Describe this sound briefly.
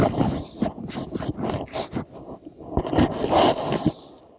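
Rustling, scraping and irregular knocks of a person moving about and handling stones at a drystone wall, heard through a chest-mounted phone camera.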